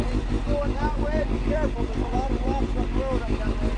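Suzuki GSX-R750 sport bike's inline-four engine idling steadily, with an even low pulse.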